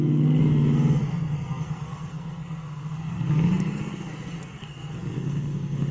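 Off-road trial buggy's engine revving in bursts as it crawls over rough ground. It is held high for about a second at the start, then drops back, swells briefly near the middle, and rises again near the end.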